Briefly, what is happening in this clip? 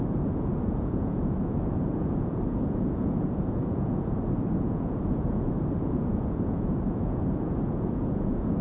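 Steady cabin noise of a jet airliner in flight, a dull, deep rushing drone with no distinct tones.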